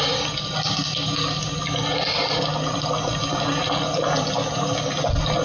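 Hand pies deep-frying in hot oil: a faint steady sizzle with small crackles, and a few light clicks.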